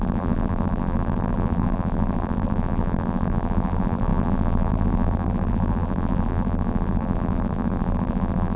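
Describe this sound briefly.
Semi truck's diesel engine running with a steady, unchanging low drone.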